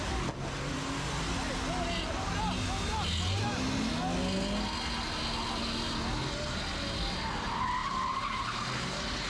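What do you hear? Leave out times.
A car doing a burnout, its engine revving in repeated rising and falling sweeps while the tyres skid and squeal. A crowd shouts and talks throughout.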